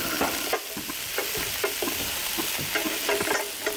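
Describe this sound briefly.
Eggs frying and sizzling in a non-stick frying pan, with a metal spatula scraping and tapping against the pan in short irregular strokes as the omelette is pressed and turned.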